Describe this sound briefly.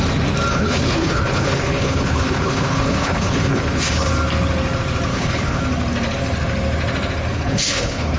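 Natural-gas Autocar ACX garbage truck engine pulling the truck along, its note rising and falling.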